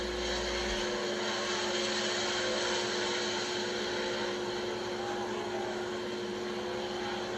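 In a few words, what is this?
race car engine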